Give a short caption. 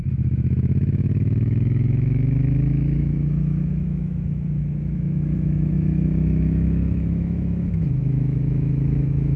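Triumph Bonneville T100's 900 cc liquid-cooled parallel twin, breathing through its stock silencers with a Zard X-pipe decat, pulling under load.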